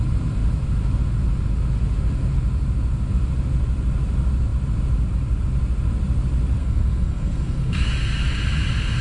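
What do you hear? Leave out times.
Steady cockpit noise of a Skyranger microlight's engine, propeller and rushing air on final approach and landing, a low drone under a constant hiss.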